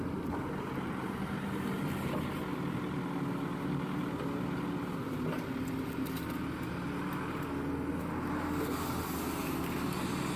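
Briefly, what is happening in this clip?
Kato crawler excavator's diesel engine running steadily while the machine scoops and dumps wet mud, with a few faint knocks from the bucket and mud.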